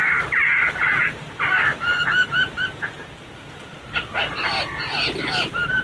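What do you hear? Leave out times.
Wild songbirds calling in a bamboo thicket.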